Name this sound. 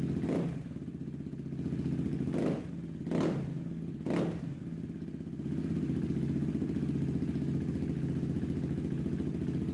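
motorcycle engine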